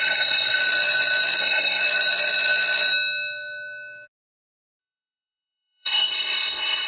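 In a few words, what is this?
bell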